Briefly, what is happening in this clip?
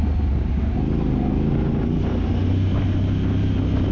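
Side-by-side UTV engine running while driving a trail.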